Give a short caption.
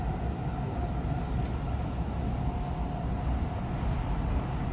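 Electric commuter train running at speed, heard from inside the carriage.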